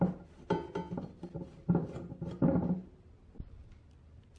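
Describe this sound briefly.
A cloth rubbing over bare metal speaker frames on a wooden table.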